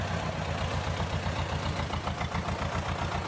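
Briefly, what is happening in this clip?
Tractor engine running close by with a steady, rapid chugging, working as it tows a bundle of birch poles on a wire loop.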